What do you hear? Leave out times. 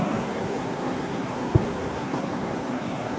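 Whitewater rapids rushing steadily, a loud even roar of water.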